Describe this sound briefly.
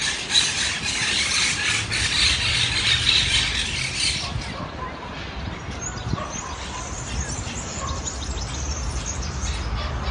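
Outdoor park ambience.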